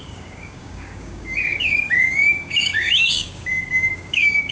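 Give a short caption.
Male Eurasian blackbird singing: three fluty, warbling phrases, each ending in a high, squeaky twitter.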